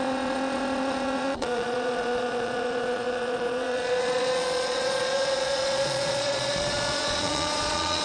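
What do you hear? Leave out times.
Motorcycle engine running hard at highway speed, heard from the bike.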